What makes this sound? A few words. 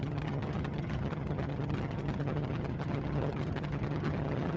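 motorboat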